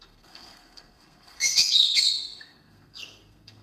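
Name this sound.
animal squeak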